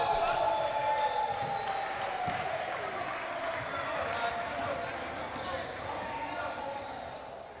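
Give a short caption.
Live gym sound of a basketball game: voices and a bouncing ball in a large hall, gradually fading out.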